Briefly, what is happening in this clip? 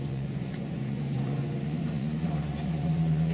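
An engine running nearby with a steady hum, growing gradually louder.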